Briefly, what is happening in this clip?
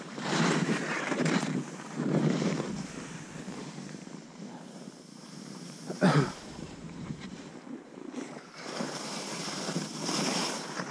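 Skis hissing through deep powder snow in repeated swells, one with each turn, with wind buffeting the camera microphone, heaviest early on. A single sharp knock late on.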